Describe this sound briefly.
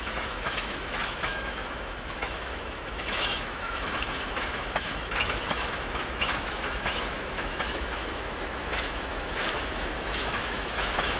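2M62 two-section diesel locomotive with 2D49 engines hauling a freight train: diesel engines running under load with the rumble and irregular clicking of the train's wheels.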